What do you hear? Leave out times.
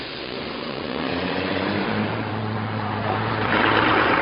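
A motor vehicle's engine running with a steady low hum, growing gradually louder.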